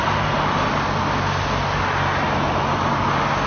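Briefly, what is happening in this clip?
Steady rumble of rolling vehicles.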